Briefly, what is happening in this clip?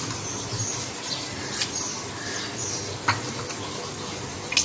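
A handful of light clicks and taps from handling a glass blender jar as ingredients go in, with faint short bird chirps in the background.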